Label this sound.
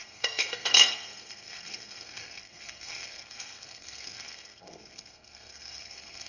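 spoon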